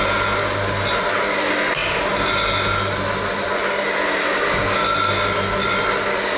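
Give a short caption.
Electric hand mixer running steadily, its beaters working a thick mixture in a stainless steel bowl.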